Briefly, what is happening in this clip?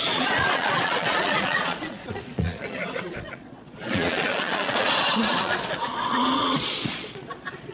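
Studio audience laughing in two waves.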